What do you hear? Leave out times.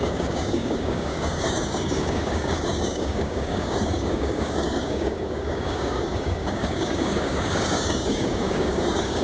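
Freight train cars rolling past close by, their steel wheels making a steady loud rumble on the rails with repeated clacks as the wheels pass over the rail joints.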